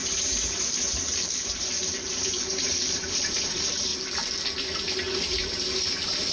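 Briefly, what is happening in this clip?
Washing machine tub filling: a stream of water pours in and splashes, heard from inside the tub.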